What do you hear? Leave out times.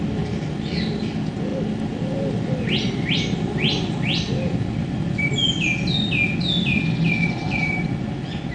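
Small songbird calling outside.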